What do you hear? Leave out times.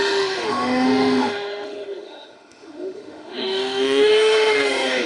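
Cattle mooing.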